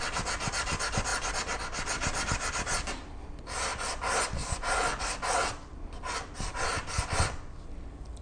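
A wet abrasive stick rubbed rapidly back and forth over the fired enamel glass of a silver pendant, hand-grinding it smooth. The fast scraping strokes come in three runs with short pauses between them and stop about seven seconds in.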